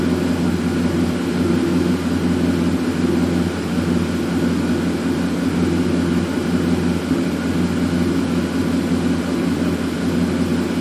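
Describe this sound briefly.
Ford 5.4-litre three-valve V8 of a 2007 F-150 idling steadily, an engine that has been logging misfires on cylinder 5.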